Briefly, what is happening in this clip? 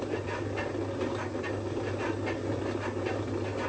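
Dyson contrarotating washing machine running on a test spin while stuck in contrarotate mode: a steady motor hum and a dense churning from the two drums.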